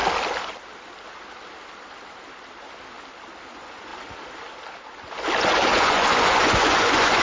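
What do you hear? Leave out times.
Water rushing and splashing, as from a rock waterfall spilling into a bubbling spa.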